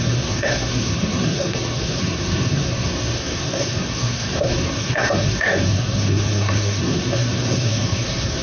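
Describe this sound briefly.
Stir-fried carrots and pork sizzling steadily in a pan.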